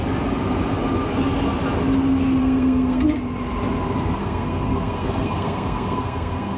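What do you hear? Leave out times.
Cab of a Newag Impuls electric multiple unit running into a station: a steady running rumble with the hum of the traction equipment.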